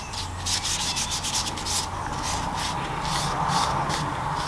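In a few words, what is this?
paintbrush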